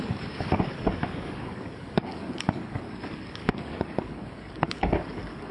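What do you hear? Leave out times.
Aerial fireworks display: shells bursting one after another in many sharp bangs over a continuous rumble.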